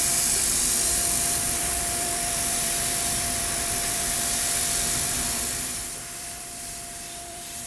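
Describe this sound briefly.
Tormach 1100M CNC mill spot-drilling and drilling through-holes in thin mild steel under flood coolant.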